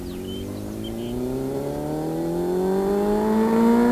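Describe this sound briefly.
Sport motorcycle engine accelerating hard.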